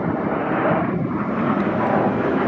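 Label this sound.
jet aircraft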